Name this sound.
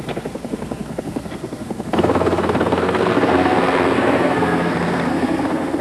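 helicopter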